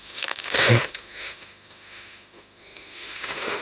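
Crackling and rustling of leaf litter and undergrowth as a parasol mushroom is picked by hand. The sharp crackles come mostly in the first second, then it goes quieter.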